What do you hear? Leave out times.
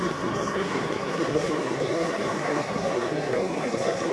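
Jet fighter's engine running up, a steady roar with a whine that climbs slowly in pitch.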